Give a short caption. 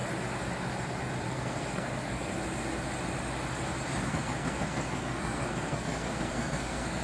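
Tracked rice combine harvester running steadily while it cuts and threshes, a constant engine drone under a dense machinery noise.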